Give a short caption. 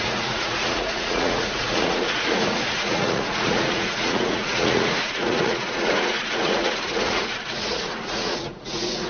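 Automatic car wash heard from inside the car.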